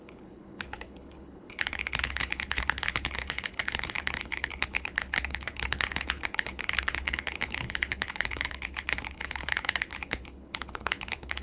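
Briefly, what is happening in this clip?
Typing on an Epomaker Minicat64 mechanical keyboard with a stacked acrylic case, stock Drop Holy Panda tactile switches, XDA PBT keycaps, a two-layer tape mod and stabilizers lubed with dielectric grease.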